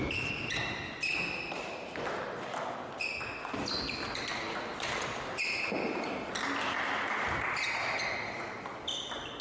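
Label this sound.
table tennis ball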